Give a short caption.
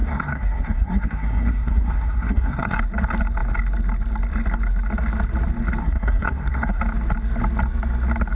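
Engine of an off-road vehicle running steadily while it crawls over a rocky trail, heard as a constant low rumble.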